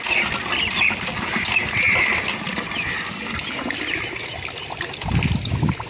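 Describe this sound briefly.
Hand water pump being worked, its handle clicking and clanking, with water pouring into a concrete trough. A bird calls a few times in short falling calls.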